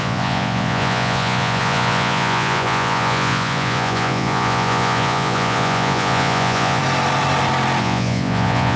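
Rock buggy's engine running hard at steady, high revs as the buggy crawls over rocks on a climb, with a brief change in revs near the end.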